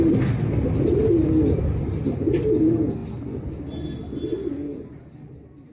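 Domestic pigeons cooing: a run of about five low coos, roughly one every second and a quarter, fading away near the end.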